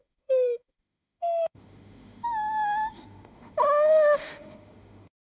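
A puppy whimpering: three short, high whines in quick succession, then two longer whines a second or so apart.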